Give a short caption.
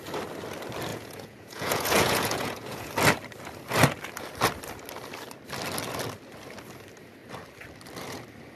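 Crinkling and rustling of something being handled, coming in uneven swells.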